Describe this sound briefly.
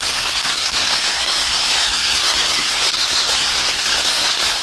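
Steady rain falling on forest foliage: an even hiss of drops.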